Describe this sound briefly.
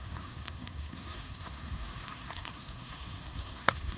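Small wood fire crackling, with scattered sharp snaps and pops throughout.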